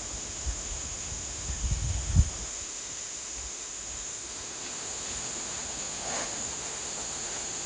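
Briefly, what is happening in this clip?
Shallow water trickling over rocks in a stream, a soft steady sound.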